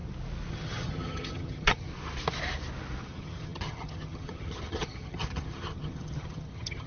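Cardboard sandwich clamshell box being handled, with scattered light clicks and rustles and one sharper knock about two seconds in, over a faint steady low hum.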